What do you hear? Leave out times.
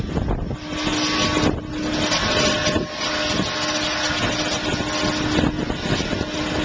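Boeing 777-200 twin jet engines running as the airliner taxis: a steady rush of jet noise with a faint whine held near one pitch.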